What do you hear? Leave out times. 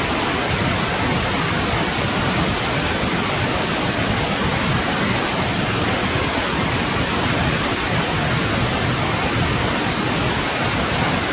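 Winter forest stream flowing: a steady, unbroken rush of running water, fullest in its deeper tones.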